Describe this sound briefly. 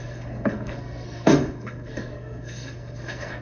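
Paper and a folder being handled on a tabletop: faint rustling with a few short knocks.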